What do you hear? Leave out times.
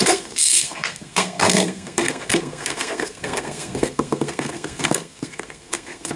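Fingernails scratching and picking at the tape seal of a cardboard box, with irregular taps, scrapes and rustles of cardboard as the box is opened.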